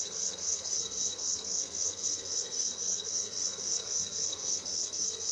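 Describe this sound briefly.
An insect calling.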